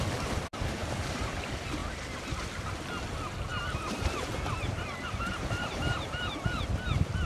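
Wind buffeting the microphone with a low rumble, while a bird calls in short, rapid, repeated notes, several a second, growing stronger from about the middle onward. The sound drops out briefly about half a second in.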